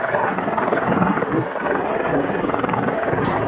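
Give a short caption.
Jet engine noise from a Mitsubishi F-2 fighter rolling along the runway, a steady roar.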